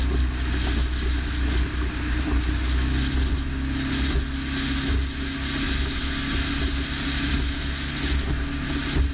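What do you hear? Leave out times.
Motorboat engine running steadily at speed, with wind rumbling on the microphone.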